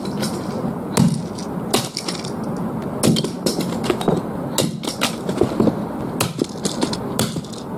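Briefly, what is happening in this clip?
Hatchet chopping repeatedly into a small plastic-and-metal pull-back toy car.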